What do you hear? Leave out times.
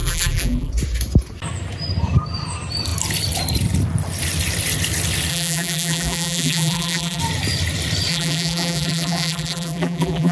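Pistons and connecting rods from a BMW engine being scrubbed with a sponge in a tray of dirty soapy water: water sloshing, splashing and dripping.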